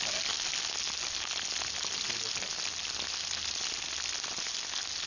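Karaage (potato-starch-coated chicken thigh pieces) shallow-frying in hot oil in a frying pan: a steady, dense sizzle crowded with small pops and crackles.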